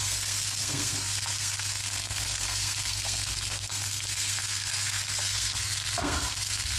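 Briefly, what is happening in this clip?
Masala-coated fish sizzling steadily as it shallow-fries in hot oil in a non-stick pan, with a few sharp clanks of cookware against the pan.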